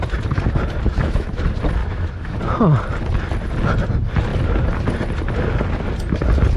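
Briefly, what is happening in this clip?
Mountain bike descending a rough dirt trail at speed: steady tyre and wind rumble with constant rattling and knocking from the bike over roots and rocks.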